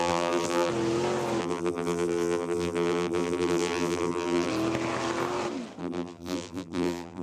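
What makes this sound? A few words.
engine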